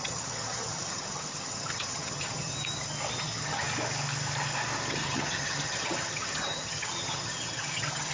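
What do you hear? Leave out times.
Outdoor ambience: a steady high insect drone with scattered small bird chirps, over a low steady hum.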